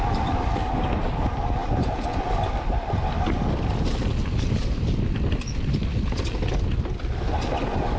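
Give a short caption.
Wind on the camera microphone and rolling, rattling noise from an e-mountain bike ridden fast down a dirt forest trail.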